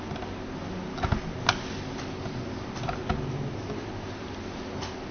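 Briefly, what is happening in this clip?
Scattered clicks of a computer keyboard and mouse: single sharp taps and short clusters, irregularly spaced with pauses between, over a faint steady hum.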